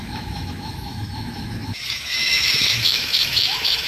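Toy train set running on plastic track, a faint hum with soft low pulses. About halfway through, a sudden cut brings in a loud high hiss that pulses several times a second, with a few short rising chirps.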